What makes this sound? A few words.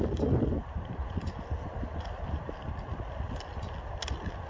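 roller skates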